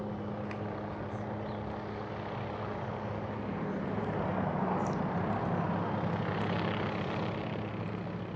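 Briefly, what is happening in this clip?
Light helicopter of the Hughes/MD 500 type flying low overhead, its rotor giving a steady low drone.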